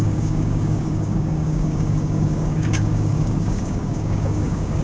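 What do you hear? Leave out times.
Steady engine drone and road noise heard from inside a moving vehicle's cab at highway speed.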